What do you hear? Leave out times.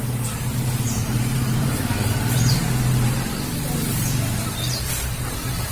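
Marker pen squeaking on a whiteboard in a few short strokes, over a steady low hum.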